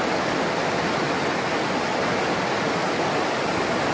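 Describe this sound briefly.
Steady rush of flowing stream water, an even, unbroken noise.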